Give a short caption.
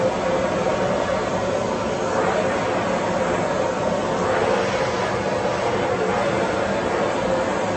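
Hose-fed torch flame blowing steadily as it heat-shrinks window tint film onto a car's curved rear glass.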